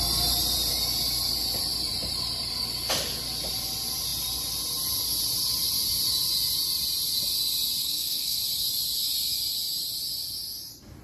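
Taiwan Railway EMU3000 electric train rolling slowly alongside the platform as it comes in to stop, with a steady high hiss over a low rumble. There is a single sharp click about three seconds in, and the sound cuts off near the end.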